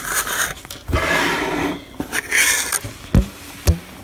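Handling noise: the phone and its clip-on lens being moved about, with rubbing and scraping against the microphone, then three sharp knocks near the end, the loudest a little after three seconds in.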